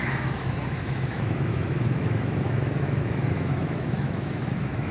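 Steady street traffic noise from motor vehicles running past.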